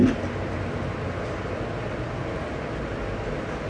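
One short thump just after the start as a metal skateboard truck is set against a penny board deck to test the fit. After that there is only low, steady room hiss.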